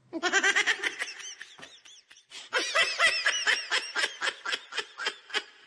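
Laughter in quick repeated pulses, in two bouts with a short break about two seconds in.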